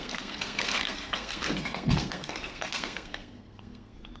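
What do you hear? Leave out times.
Plastic instant-noodle packet crinkling and rustling as it is handled and carried, with a couple of dull thumps.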